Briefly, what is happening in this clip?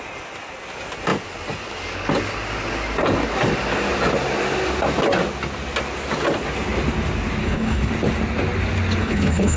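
Irregular knocks, clicks and clanks of hands working the metal support straps and plastic evaporator housing in a bus ceiling, over a low steady rumble.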